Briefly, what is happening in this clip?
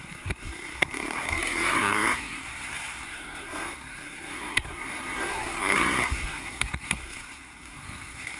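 Dirt bike engine heard through a helmet-mounted camera while riding a rough dirt trail, revving up and easing off repeatedly as the rider works the throttle. Frequent short knocks and rattles come from the bike bouncing over the bumpy ground.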